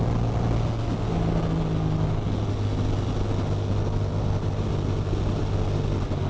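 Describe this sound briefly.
Ducati Monster's V-twin engine under acceleration.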